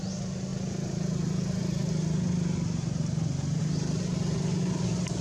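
Low, steady drone of a running engine, with faint high chirps repeating every second or two and a single sharp click about five seconds in.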